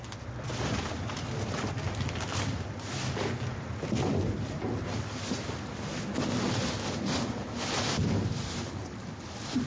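Rummaging through plastic trash bags in a metal dumpster: irregular rustling and shifting, with a few louder knocks in the second half.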